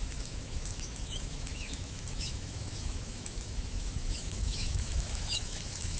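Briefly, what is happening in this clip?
A flock of red-cowled cardinals feeding on the ground, with wings fluttering now and then as birds fly in and land, and a few short, faint chirps over a low, uneven rumble.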